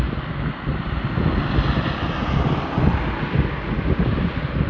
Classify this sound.
Soundscapes > Urban